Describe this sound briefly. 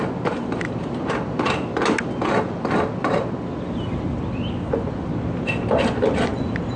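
Hand paint scraper rasping over painted wood trim in quick, repeated strokes.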